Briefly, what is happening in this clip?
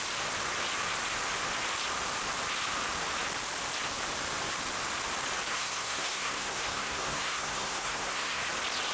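Battery-powered RC car driving on asphalt, heard from the camera riding on it: a steady, loud hiss of tyres and drivetrain that holds even throughout.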